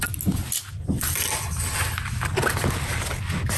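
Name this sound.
sewing machine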